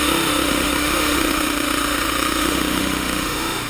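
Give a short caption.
Dirt bike engine running under way on a dirt trail, its pitch rising and falling with the throttle.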